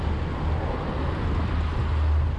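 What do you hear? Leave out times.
Wind buffeting the microphone of a camera on a moving bicycle, with city car traffic alongside.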